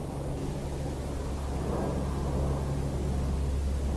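Aircraft flying over: a loud, steady low rumble with a broad haze of noise, swelling slightly about two seconds in.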